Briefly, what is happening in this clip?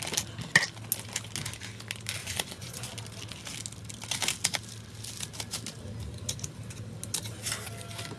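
Photocards and their plastic sleeves being handled: scattered light clicks and short rustles of card and plastic, over a low steady hum.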